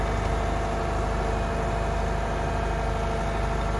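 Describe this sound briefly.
Atlas 1404 tracked excavator's diesel engine running steadily, with a continuous whine over it as the boom and bucket are worked.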